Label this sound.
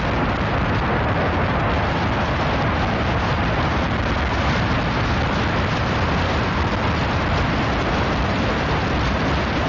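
vehicle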